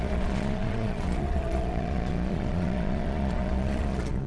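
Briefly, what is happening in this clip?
An off-road 4x4's engine, heard from inside the cabin, pulling hard up a muddy dirt track.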